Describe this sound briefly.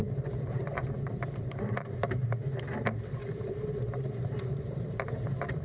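Water and wind rushing past a racing keelboat sailing hard, with spray and waves splashing over the heeled deck in sharp hits and a steady low hum.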